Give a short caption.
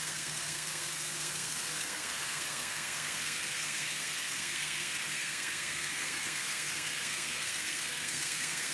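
Steady machinery noise of a running plastic strand pelletizing production line: a dense, constant hiss with a low hum underneath.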